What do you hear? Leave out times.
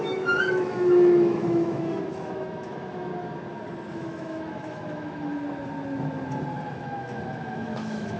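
Kintetsu 7000 series train's Mitsubishi IGBT-VVVF inverter and traction motors whining, a set of tones falling steadily in pitch as the train slows under braking on its approach to the station, over rail running noise.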